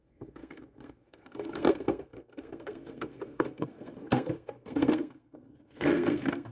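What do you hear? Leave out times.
Hands handling a flat iron's packaging.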